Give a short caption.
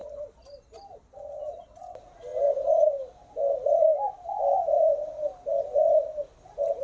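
Many spotted doves cooing at once, their phrases overlapping without a break.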